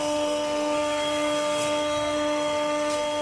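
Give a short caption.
Steady electric hum of a straw pet pack baler's electric motor running, one clear tone with evenly spaced overtones.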